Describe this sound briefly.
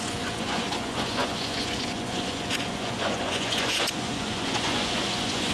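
Steady kitchen background hiss and hum with a constant tone. Scattered short knocks and scrapes come from a knife working an eel on a wooden cutting board.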